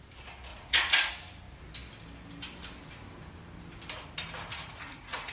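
Galvanized steel frame parts and hardware being handled as bolts are fitted by hand: a loud metallic rattle about a second in, then several light clicks near the end.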